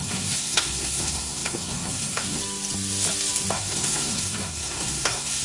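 Freshly added sliced onions sizzling in hot coconut oil in a wide pan: a steady frying hiss with scattered pops, with a wooden spatula stirring them near the end.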